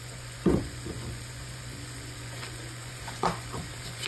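Coconut curry sauce simmering faintly in a frying pan over a steady low hum, broken by two sharp knocks: a loud one just under a second in and a softer one near the end.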